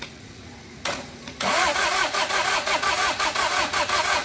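Daihatsu Charade three-cylinder turbo-diesel engine, out of the car, being cranked over on its starter motor. It starts about one and a half seconds in with an even, rhythmic beat of about four pulses a second.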